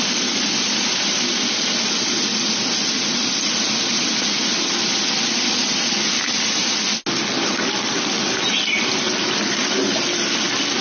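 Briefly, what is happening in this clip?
Bread gulab jamun balls deep-frying in oil in an iron kadai: a steady sizzle.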